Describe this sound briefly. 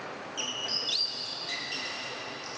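Badminton rally: racket strikes on the shuttlecock and repeated squeaks of shoes on the court mat, over background voices.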